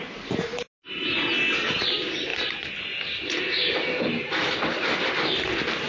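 A domestic pigeon in a wooden nest box being disturbed off its nest. There are a few sharp clicks in the middle and rustling near the end.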